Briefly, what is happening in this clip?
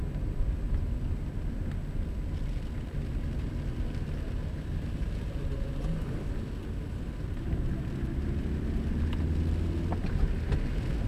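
Car engine and road noise heard from inside the cabin as the car drives on, the engine's pitch rising and falling as it speeds up and slows.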